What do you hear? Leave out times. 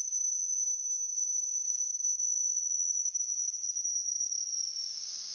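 Wilesco D6 toy steam engine's boiler venting its remaining steam pressure as a high, steady whistling hiss.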